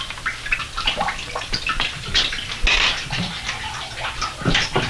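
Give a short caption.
Farm kitchen work sounds: an irregular run of small clicks and scrapes from rice and cookware being handled.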